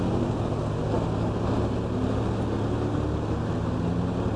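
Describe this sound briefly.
Motorcycle engine idling steadily while stopped, with the engines of cars crossing the intersection rising and falling in pitch as they pass.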